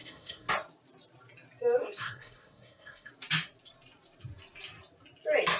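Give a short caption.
Kitchen work at a counter: scattered sharp knocks and clinks of eggs being cracked against a bowl and things set down.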